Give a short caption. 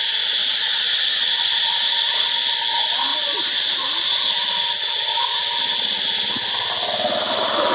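Steady, high-pitched chorus of insects in the trees.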